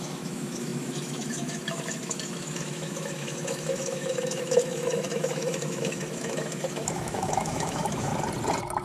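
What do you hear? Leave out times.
Water running or being poured.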